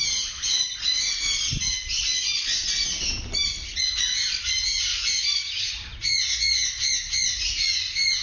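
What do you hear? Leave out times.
A flock of caged small parrots, conures among them, keeping up a dense, continuous shrill chatter of rapid calls.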